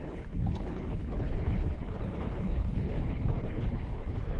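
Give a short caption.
Mountain bike descending a fast dirt downhill trail: wind rushing over the action camera's microphone mixed with tyre and frame rattle from the trail.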